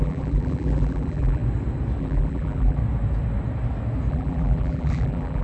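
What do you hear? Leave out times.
Steady low rumble inside an enclosed Ferris wheel gondola, with a few faint clicks.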